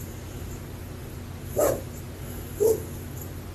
Sound effects > Objects / House appliances
Low pitched swishes.